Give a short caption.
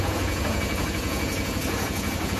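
An engine running steadily at idle, a low steady hum.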